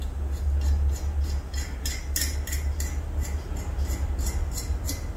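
Small bronze fittings, a barbed hose nipple and a union nut, twisted against each other by hand: a quick run of short, sharp metal-on-metal scrapes, about three a second, growing stronger after the first couple of seconds.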